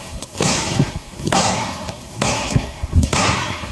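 A steel bar swung repeatedly into a hanging heavy bag: four sharp smacks about a second apart, with duller thuds in between.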